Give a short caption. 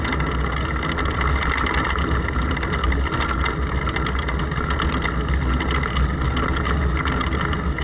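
Ride noise of a bicycle picked up by a handlebar-mounted action camera in its waterproof case: a steady low rumble of road vibration through the mount, with scattered ticks and rattles from the bike.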